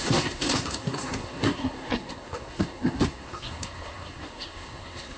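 Irregular sharp clicks and knocks from hands working on a washing machine's wiring with tools, about eight of them, the loudest three close together about three seconds in, then stopping.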